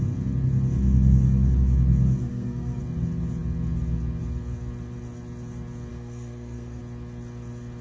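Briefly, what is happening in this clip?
Steady electrical mains hum.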